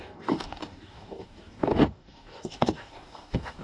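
Several clunks and knocks of a snowmobile's plastic hood and body panels being handled and pulled open, the loudest about two seconds in.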